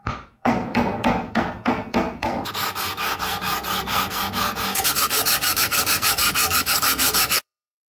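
A small wooden part sanded back and forth by hand on 300-grit sandpaper. It starts with slower separate strokes, then quick even strokes about five a second, and stops abruptly about seven and a half seconds in.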